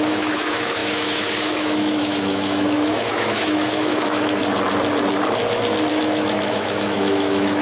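Bissell CleanView upright vacuum cleaner running on carpet, its motor hum steady but breaking and shifting pitch twice, as it sucks up scattered confetti and debris with a light crunch.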